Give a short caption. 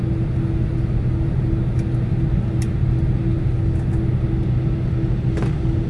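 Cabin noise of an Airbus A319 taxiing, with its IAE V2500 engines running at low taxi power. A steady rumble carries two constant hum tones, one low and one higher, with a few faint ticks.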